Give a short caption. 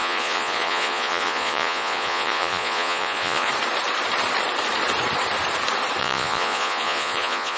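Fischer classic cross-country skis running in groomed snow tracks.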